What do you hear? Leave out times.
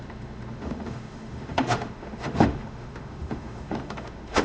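The plastic grille of a 2009–2014 Ford F-150 creaking and scraping as it is pried and worked loose from its retaining clips, with several sharp clicks.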